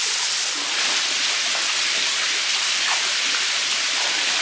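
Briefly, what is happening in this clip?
Small forest stream running over rocks into a pool, a steady rushing hiss of flowing water, with a few faint light splashes.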